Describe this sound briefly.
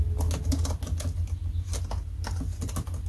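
Keys of a computer keyboard being typed in quick, irregular clicks while a diskpart command is entered, over a steady low hum.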